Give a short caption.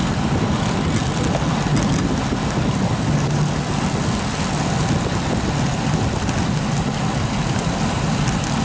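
Steady, low wind rush on the microphone of a camera carried by a cyclist riding at speed.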